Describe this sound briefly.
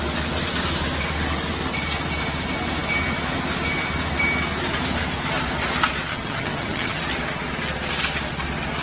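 Portable drum concrete mixer running with a steady engine drone.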